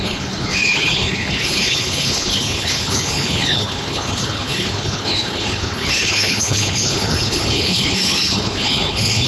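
Many small birds chirping and calling in a chorus of short, high chirps, busier about a second in and again from about six seconds on, over a low steady hum.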